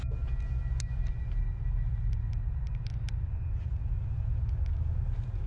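A steady low rumble with a few light clicks and taps.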